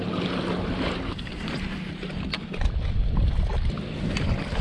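Water rushing and splashing along the hull of a moving kayak, with wind buffeting the microphone, heaviest from about halfway in. A faint steady hum runs through the first second, and a few sharp clicks come near the middle and the end.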